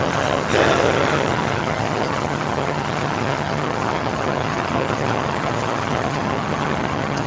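Steady rushing outdoor background noise, with a slight swell about half a second in.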